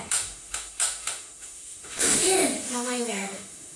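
Stainless electric kettle being handled: four sharp plastic clicks in the first second and a half. About halfway through, a short stretch of a voice follows.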